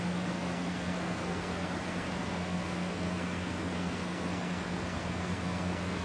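Steady background hiss with a constant low hum underneath, unchanging throughout: room noise with no distinct event.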